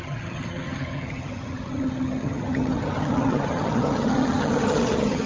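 Engine of a utility bucket truck approaching along the road, its hum growing steadily louder.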